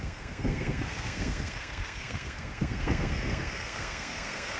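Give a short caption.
Small sea waves washing onto a beach.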